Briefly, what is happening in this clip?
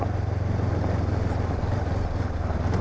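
Honda CB500X's parallel-twin engine running at a steady speed while the bike is ridden along a dirt track, with a steady rushing noise over it.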